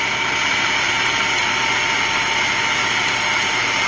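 Braun food processor motor running at a steady speed, with a high, even whine, its blade chopping garlic and ginger with oil into a paste.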